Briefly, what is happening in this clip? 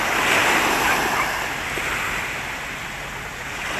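Small waves washing onto a beach on a calm sea.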